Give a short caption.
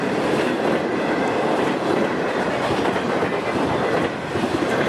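Norfolk Southern freight train of empty flatcars rolling past at speed: a steady rumble with the clickety-clack of steel wheels over the rails.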